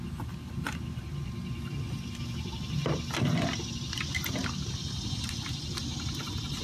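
Handling noise of wire harnesses being pushed through a hoverboard's aluminium frame: scattered light clicks and rustles, with a louder cluster of knocks and scraping about three seconds in.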